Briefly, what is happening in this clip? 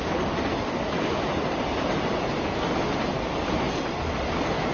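JR Freight EF210 electric locomotive hauling a long container freight train past.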